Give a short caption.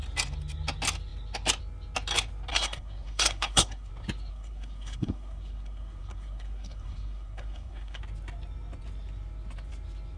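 Light clicks and clinks of a Tektronix TDS2024C oscilloscope's sheet-metal chassis and circuit boards being handled and fitted back together.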